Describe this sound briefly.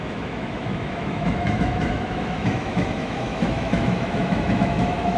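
521 series electric multiple unit running along the platform and away, with steady wheel-on-rail rumble.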